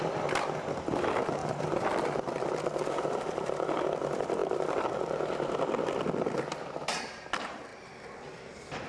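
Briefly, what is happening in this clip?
Skateboard wheels rolling over pavement and tiles, with sharp clacks from the board every so often.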